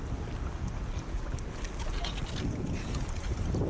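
Wind buffeting the microphone as a loud, steady low rumble, with scattered small clicks and rustles over it.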